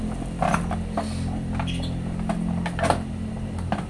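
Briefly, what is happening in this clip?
Scattered light clicks and taps of a clear acrylic windshield and a metal number plate being handled and pressed into place on a scooter's front, over a steady low hum.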